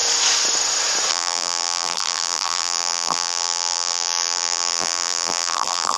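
Steady high-pitched insect drone with scattered light clicks and rustles of someone moving through bamboo brush, and a couple of sharper clicks about six seconds in.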